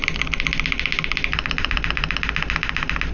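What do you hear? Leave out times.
Fast, continuous typing on a Vertex Angle mechanical keyboard: Gateron CJ linear switches under GMK keycaps, with an aluminum plate and a silicone dampening pad, which makes the alpha keys sound muted. The clatter runs in long runs broken by a few brief pauses.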